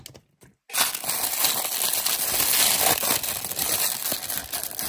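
Thin printed paper crinkling and rustling continuously as it is handled and unwrapped between the fingers. It starts about a second in, after a few light clicks.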